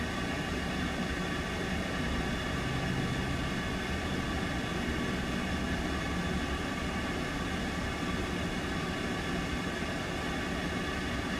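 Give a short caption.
A steady machine hum with a hiss and several unchanging tones held throughout, the even drone of an appliance or fan running.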